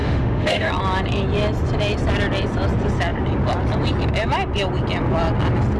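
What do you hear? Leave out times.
A woman talking inside a car's cabin, over the steady low rumble of the car on the road.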